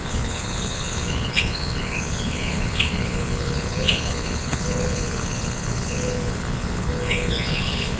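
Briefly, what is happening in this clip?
Outdoor yard ambience: scattered short bird chirps over a steady low hum.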